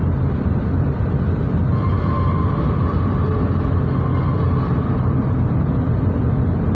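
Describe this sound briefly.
Steady road and engine noise from inside the cabin of a moving car.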